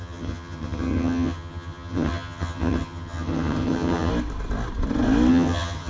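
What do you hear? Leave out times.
Dirt bike engine revving up and easing off again and again as it is ridden over a rough trail, with clattering knocks from the bike over bumps. Heard close up from a camera mounted on the bike.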